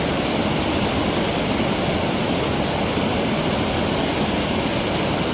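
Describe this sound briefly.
Water pouring over a weir and churning in the turbulent pool below: a steady rushing sound.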